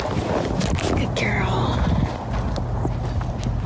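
Soft steps of a horse on dirt, with a few sharp knocks about a second in and a brief low voice sound just after.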